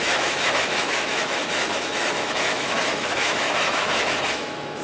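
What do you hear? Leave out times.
Coarse-grit sandpaper on a hand sanding block rasping over cured body filler on a car door, shaping the putty patch.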